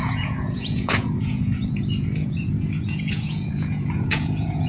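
Small birds chirping and twittering, with a few sharp knocks of the bamboo stick against the concrete path, the loudest about a second in.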